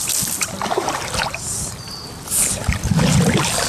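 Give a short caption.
Several short swishes and splashes of river water around a wading angler.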